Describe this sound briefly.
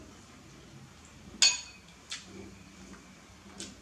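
Metal spoon clinking against a ceramic bowl during eating: about ten scattered sharp clinks with a brief ring.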